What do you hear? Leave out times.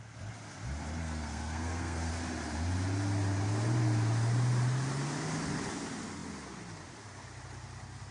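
Nissan Patrol GR Y60 engine revving hard in repeated pushes as the 4x4 works through a deep mud rut, the engine note climbing and falling with each push. A hiss of spinning tyres and mud rises with the loudest revs.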